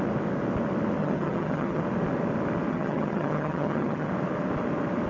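Fresh Breeze Monster two-stroke paramotor engine and propeller running steadily at cruise power, heard as a muffled, even drone with a faint steady hum, mixed with wind rush.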